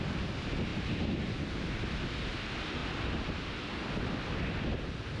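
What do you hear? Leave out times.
Strong storm wind rushing and buffeting the microphone: a loud, steady noise that swells and eases a little.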